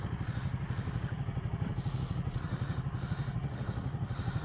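Ducati Panigale 899's Superquadro L-twin engine idling at an even, pulsing beat, its pitch steady with no revving.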